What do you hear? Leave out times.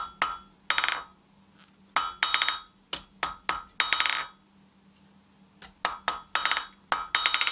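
Hand hammer striking a thin hot spring-steel bar on an anvil in quick groups of blows, each with a bright anvil ring.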